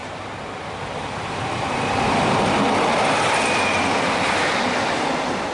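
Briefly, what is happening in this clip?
A Class 156 diesel multiple unit passing on the rails, its wheels clattering.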